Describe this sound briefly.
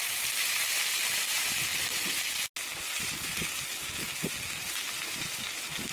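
Stuffed frogs frying on a hot, oiled flat stone over a wood fire.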